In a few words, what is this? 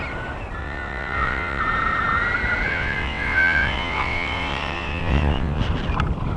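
wind noise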